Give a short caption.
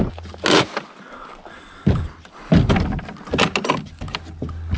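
Hands working the clips, straps and fittings on a plastic fishing kayak, giving a string of separate clicks, knocks and rattles, with a low hum underneath at times.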